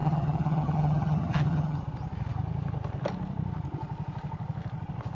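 Motorcycle engine running at low speed, heard from the rider's seat, easing off a little about two seconds in, with a couple of light clicks.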